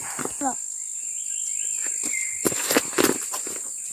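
Insects drone steadily at a high pitch, with a few sharp footstep knocks on a gravel track in two clusters, near the start and about three seconds in.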